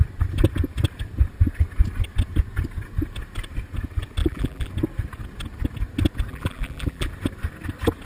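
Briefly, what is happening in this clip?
Bicycle riding over rough, potholed gravel.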